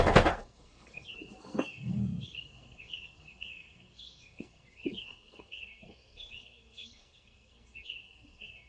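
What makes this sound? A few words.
animal chirps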